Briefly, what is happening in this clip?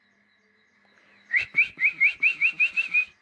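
Short whistled phrases held at one pitch, each sliding up into its note.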